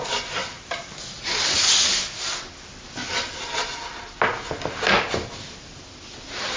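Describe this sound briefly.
Plywood panels sliding and rubbing across a wooden workbench top, with three sharp wooden knocks as the boards are moved and set down, the first the loudest.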